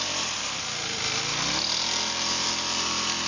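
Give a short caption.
Small lawn mower engine running under load as it drives a ride-on go-kart along pavement, mixed with a rushing noise.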